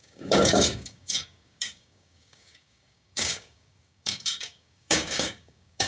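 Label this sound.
shovel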